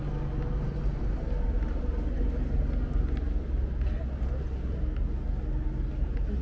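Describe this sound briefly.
City street ambience: a steady low rumble of passing car traffic, with indistinct voices of passers-by.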